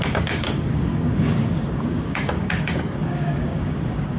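Keys pressed on a Fuji Xerox DocuCentre-V 2060 photocopier's numeric keypad: two quick runs of about four clicks, nearly two seconds apart, over a low steady hum.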